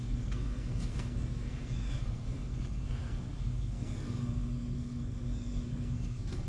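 A steady low mechanical hum with a faint steady tone in it that stops about six seconds in, and a few faint high chirps now and then.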